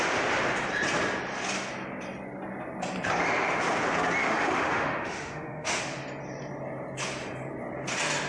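Crimped wire mesh machine running: a steady motor hum under two long clattering surges, one at the start and one about three seconds in, then several single knocks.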